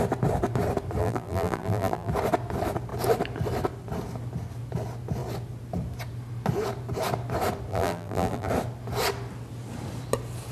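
Palette knife scraping paint onto a stretched canvas in short, irregular strokes.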